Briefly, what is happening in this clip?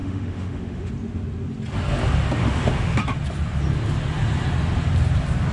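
Road traffic running, a steady low rumble of motor vehicles, with a few light clinks of dishes and cutlery.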